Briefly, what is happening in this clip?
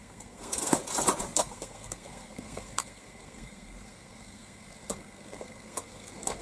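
Feral pigeons loose in a small room.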